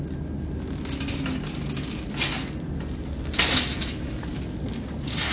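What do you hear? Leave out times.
Metal clattering and clinking in four short bursts.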